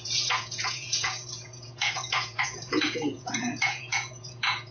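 A spoon tapping and scraping against the inside of a ceramic bowl as soaked rice is scooped out into a clay pot: a quick, irregular series of sharp clicks, about two or three a second.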